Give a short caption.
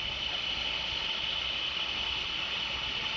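A motor vehicle running close by: a steady engine and road noise that holds without a break.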